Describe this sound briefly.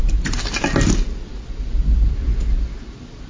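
European goldfinch bathing in a shallow metal dish: bouts of splashing and wing-fluttering.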